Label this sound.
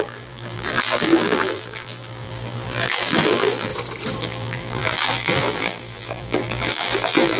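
machete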